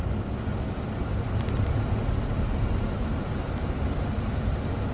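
Steady low rumble of a car heard from inside its cabin as it rolls slowly forward.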